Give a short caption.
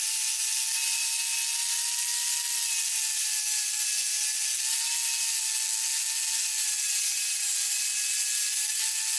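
Electric angle grinder with an abrasive disc grinding the metal body of a pneumatic nailer, its whine dipping and rising with the pressure.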